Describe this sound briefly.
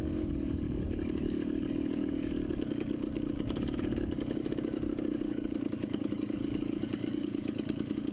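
Honda MT250's two-stroke single-cylinder engine running steadily at low speed.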